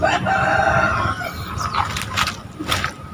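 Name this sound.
chicken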